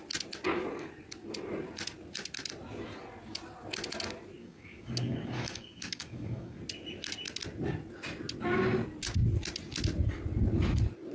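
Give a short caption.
Barber's scissors snipping beard hair over a comb: quick runs of crisp snips with short pauses between.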